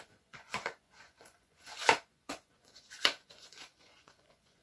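A DVD case being handled: faint scattered rustles and short clicks, the loudest about two seconds in and again just after three seconds.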